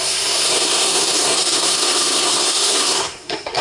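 Kitchen mixer tap running water into a stainless steel tray in the sink, a steady rush that is shut off abruptly about three seconds in, followed by a few short clicks.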